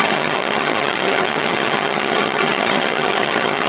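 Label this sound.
milling machine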